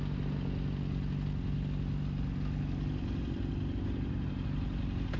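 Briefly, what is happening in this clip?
Motorcycle engine running steadily under way.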